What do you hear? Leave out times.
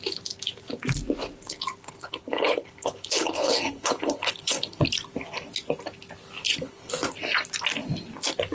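Close-up chewing and lip smacking of a person eating soft, gelatinous braised pig's trotters: a steady run of irregular wet smacks and clicks.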